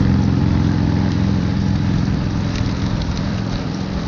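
Steady low road rumble with a hum from a gravel bike rolling along pavement, easing off slightly near the end.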